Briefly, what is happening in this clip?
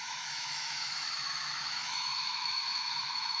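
Dassault Mirage 2000's single jet engine running at taxi power: a steady high-pitched whine over a low rumble.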